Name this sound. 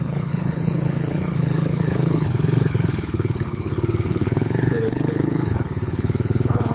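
motorcycle engine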